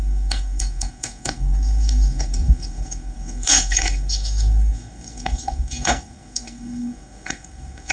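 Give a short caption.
Small pink plastic doll-furniture pieces snapped off their plastic sprue by hand: about six sharp plastic snaps spread out between quieter handling clicks and rustling.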